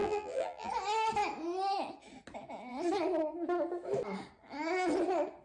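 A baby laughing and babbling, high-pitched, in four long bursts.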